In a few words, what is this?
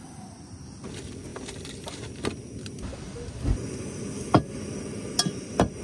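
cookware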